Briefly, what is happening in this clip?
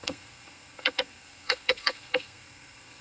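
Push-button switch of a lantern clicked repeatedly, about nine sharp clicks in short runs, while trying to switch off a light that has been flickering and won't turn off.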